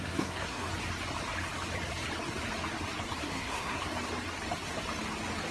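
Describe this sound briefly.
A small creek trickling over rocks, a steady, even rush of water.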